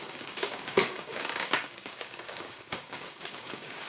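Inflated latex modelling balloons rubbing and squeaking against each other and the hands as they are twisted and wrapped around one another, with several short, irregular squeaks and creaks.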